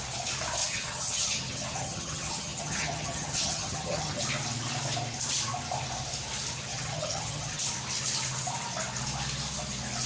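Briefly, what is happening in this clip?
Water splashing and pouring as a person washes for Islamic ablution (wudu), scooping water from a basin over hands, face and feet.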